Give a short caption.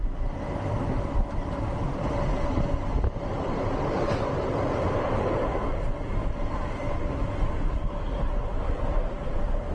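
Passenger train running along the line, heard from on board: a steady rumble of wheels on rail with clickety-clack from the rail joints and a steady whining tone.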